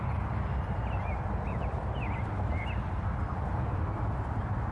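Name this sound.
bird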